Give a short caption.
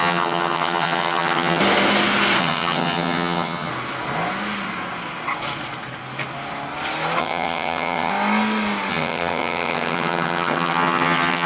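Mazda Demio's 1.5-litre four-cylinder engine revving up and falling back again and again as the car is driven hard through tight gymkhana turns, with the tyres squealing through several of the corners.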